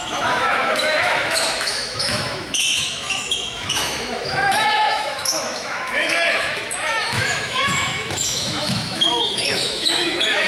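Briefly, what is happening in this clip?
Basketball game on a hardwood gym floor: the ball bouncing and players calling out to each other, echoing in a large hall.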